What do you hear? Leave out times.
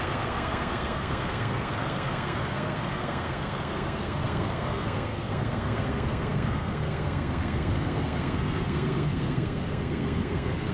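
Class 43 HST diesel power cars and coaches of Network Rail's New Measurement Train pulling out and rolling past: engine rumble with the rumble of wheels on rail.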